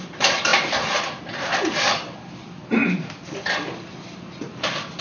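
Aluminium extension ladder being handled and set against a wall: a string of irregular metallic knocks and rattles with scraping between them.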